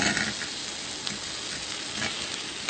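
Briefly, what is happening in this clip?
Serrated knife sawing through a baked omelette in a cast-iron skillet, crackling and scraping against the iron.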